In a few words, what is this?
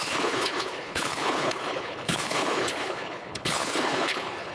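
pistol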